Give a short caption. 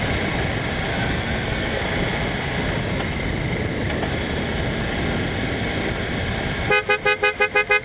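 Honda CBX750's inline-four engine running at road speed, with heavy wind noise on the bike-mounted microphone.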